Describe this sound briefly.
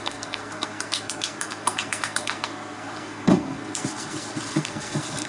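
A quick run of light clicks and taps.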